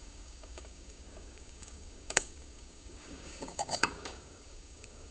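LEGO bricks being pressed together by hand: one sharp plastic click a little over two seconds in and a few softer clicks around four seconds, with faint handling of the pieces in between.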